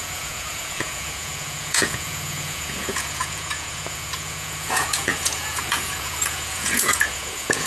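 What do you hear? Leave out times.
Sharp clicks and small metallic taps of the brake cable being unhooked from a twin-tub washing machine's spin-dryer motor.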